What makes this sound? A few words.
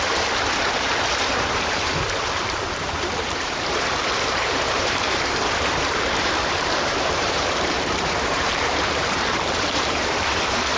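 ambient noise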